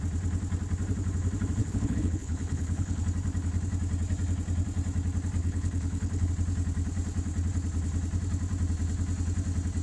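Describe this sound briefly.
Side-by-side UTV engine idling steadily, heard from the driver's seat, with an even low pulsing hum.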